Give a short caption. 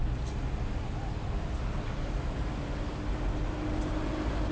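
Street background of steady traffic noise.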